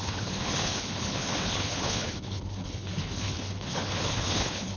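Thin plastic carrier bags rustling and crinkling as hands rummage through them, in three surges with short pauses between.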